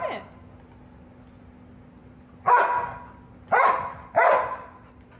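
A dog barking: a bark right at the start, then three short barks at about three, four and four-and-a-half seconds in, with a faint steady hum underneath.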